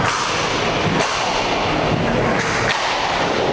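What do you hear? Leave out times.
Inline hockey play: sticks slapping and a hard plastic puck clacking on the rink floor over a steady rolling noise of skate wheels, with several sharp strikes.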